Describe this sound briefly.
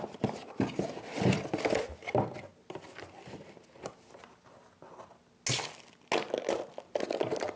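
Packaging handled: a cardboard box is opened and a filament spool is unwrapped, with crinkling, tearing and scattered clicks and knocks.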